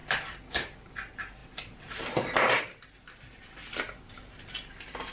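Small cardboard box being handled and flipped open on a desk: a string of light taps and scrapes, the loudest about two and a half seconds in, with a rustle of cardboard near the end.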